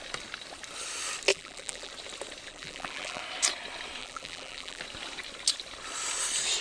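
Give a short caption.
Broth being ladled and poured over a whole chicken in a steel wok, with scattered clicks and knocks of the ladle and handling.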